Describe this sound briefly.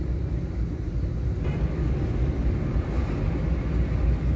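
Nissan March (Micra) hatchback driving in traffic: steady low engine and tyre rumble, with a couple of louder swells as other traffic passes.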